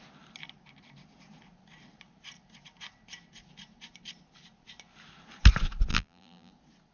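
Small metal washers and spacers being handled and fitted onto the end of a drill grinder's motor shaft: a run of light clicks and scratches, then a short cluster of loud knocks nearly six seconds in.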